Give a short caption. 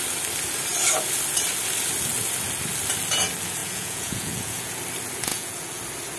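Chopped onions sizzling in hot oil in a kadai, a steady frying hiss, with a few light scrapes and ticks of a spatula stirring them.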